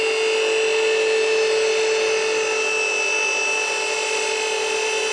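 Electric hydraulic pump motor of a car lift running steadily with a constant whine as it raises the car.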